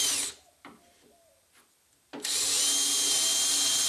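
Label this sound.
drill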